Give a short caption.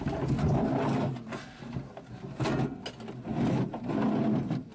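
Tank engine running, heard from inside the crew compartment.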